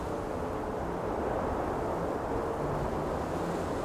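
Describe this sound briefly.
Steady rushing of wind and sea with a deep, continuous rumble underneath, the ambience of an ocean liner at sea.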